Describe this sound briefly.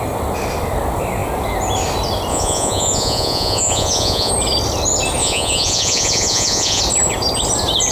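Several songbirds singing and calling, with short chirps and rapid trills throughout, over a steady low background rush.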